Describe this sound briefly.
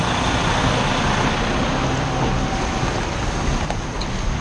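Semi truck driving past close by.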